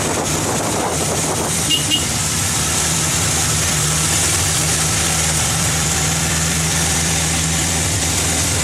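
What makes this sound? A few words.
vehicle engine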